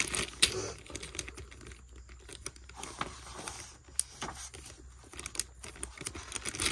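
Scattered light clicks and rustling from small objects being handled close to the microphone.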